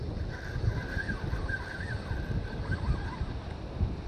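Wind buffeting the microphone over ocean surf washing against rocks, with a faint wavering whistle in the middle.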